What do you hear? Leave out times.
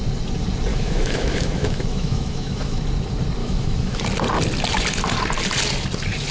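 A metal lid clinks as it is lifted off an aluminium pot of hot water on the stove.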